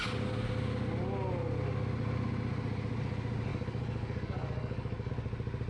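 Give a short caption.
A Voge motorcycle engine idling steadily at a constant speed.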